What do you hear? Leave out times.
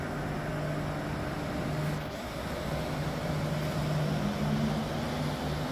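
Bombardier Innovia APM 100 light-rail train running on rubber tyres along its concrete guideway and pulling away.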